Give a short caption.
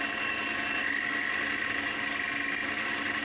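Metal lathe turning a stainless steel bar while a 2 mm end mill, used as a tiny boring bar, cuts inside a small bore.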